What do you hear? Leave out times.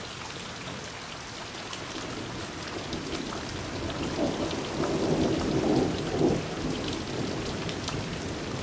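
Heavy rain falling steadily in a thunderstorm.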